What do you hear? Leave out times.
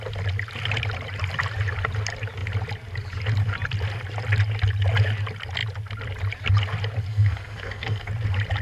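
Seawater sloshing and lapping against a stand-up jet ski's hull at the waterline, over a steady low hum that pulses slightly.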